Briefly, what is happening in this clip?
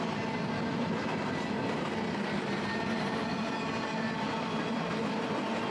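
Empty intermodal well cars of a freight train rolling past: a steady rumble of steel wheels on rail, with light clicks and a few faint steady tones over it.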